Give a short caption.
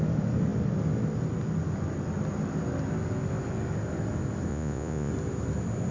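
A steady low mechanical drone, like an engine running, with a thin steady high-pitched whine above it.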